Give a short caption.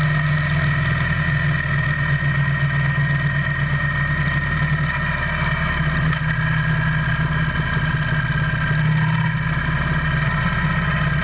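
Motorcycle engine running steadily at an even cruising speed, heard from a camera mounted on the bike's handlebars.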